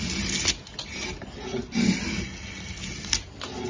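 Curved drawknife blade shaving a pine board: several pulling strokes, each a dry scraping hiss as a curled shaving peels off the wood, with a few sharp ticks.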